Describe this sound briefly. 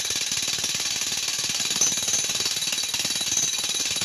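Corded electric jackhammer with a pipe-driver attachment hammering a 1 1/4-inch sand point well pipe down into the ground.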